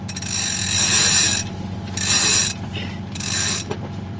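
Yacht winch being cranked to hoist the reefed mainsail, its pawls clicking rapidly in three spells. The inboard engine idles in neutral underneath as a steady low hum.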